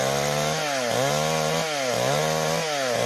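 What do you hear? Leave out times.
Stihl MS 382 two-stroke chainsaw at full throttle ripping lengthwise through a log.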